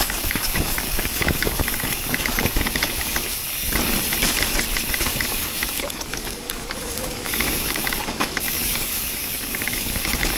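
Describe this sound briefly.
Electric mountain bike riding over a leaf-covered dirt trail: tyres rolling over leaves and dirt, with rapid rattling and clicking from the bike over bumps and a low rumble of wind on a chest-mounted camera's microphone.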